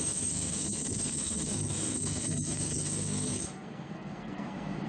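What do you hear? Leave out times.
Ultrasonic cleaning tank running.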